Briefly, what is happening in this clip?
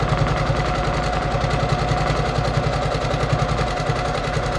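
Brother PQ1500SL straight-stitch sewing machine stitching steadily while free-motion quilting through a quilt sandwich.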